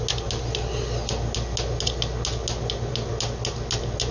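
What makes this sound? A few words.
powder bottle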